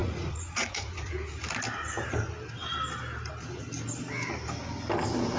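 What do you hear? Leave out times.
Metal crossbow trigger parts and a bolt being fitted into a wooden stock by hand: scattered knocks and clicks.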